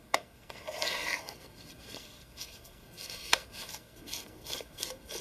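The lower half of an Xtuga U250 handheld wireless microphone transmitter being screwed back onto the body over the battery compartment: a click, a scrape, then a run of short rasping twists of the threads.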